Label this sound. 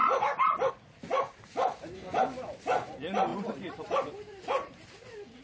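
dog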